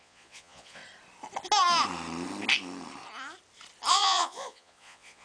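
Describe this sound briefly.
Baby laughing and babbling in several short bursts, with quieter gaps between them.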